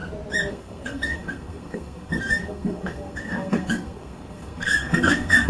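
Marker squeaking on a whiteboard in a series of short strokes as letters are written. The squeaks come in quick clusters with brief gaps between them.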